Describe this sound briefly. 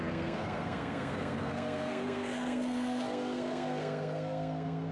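Racing pickup trucks' engines running at speed on an oval track, their engine notes rising and falling.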